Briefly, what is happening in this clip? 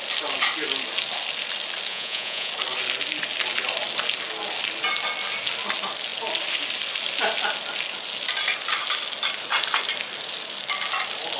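Japanese rockfish fillet sizzling skin-side down in oil on a hot teppanyaki griddle.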